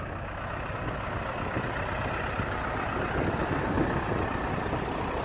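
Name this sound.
tractor engine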